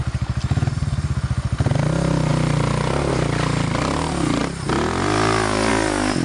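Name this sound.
dirt bike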